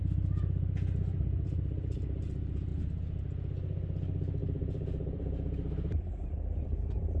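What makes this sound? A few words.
engine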